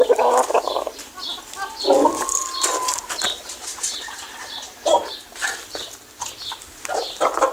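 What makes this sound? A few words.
chicken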